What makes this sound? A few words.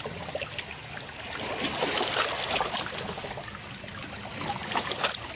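sea waves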